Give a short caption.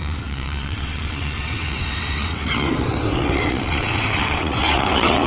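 Arrma Mojave 6S radio-controlled truck's brushless electric motor whining up and down in pitch as it accelerates and slows again and again on asphalt.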